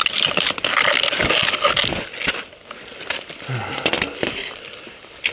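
Skis scraping and crunching through snow for a couple of seconds, then a few separate sharp clicks and knocks of ski gear.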